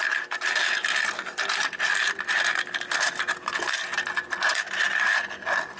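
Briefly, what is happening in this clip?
Fire alarm horn-strobe sounding a continuous harsh, rattling buzz over a steady high note.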